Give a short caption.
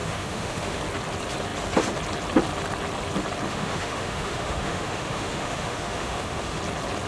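Squid stir-fry with lemongrass and chili simmering in a wok, the sauce bubbling and sizzling with a steady crackle like rain.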